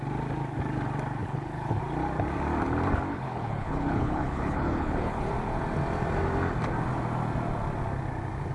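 Suzuki GS150 motorcycle's single-cylinder four-stroke engine running steadily while the bike is ridden slowly.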